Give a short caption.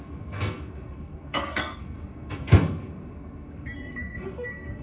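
Microwave oven being used: a couple of clicks.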